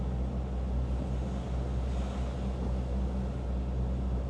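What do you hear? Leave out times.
Mercedes Actros lorry's diesel engine running steadily at low road speed, heard from inside the cab as a low drone.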